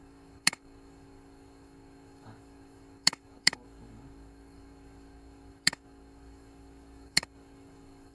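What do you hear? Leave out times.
Computer mouse clicking.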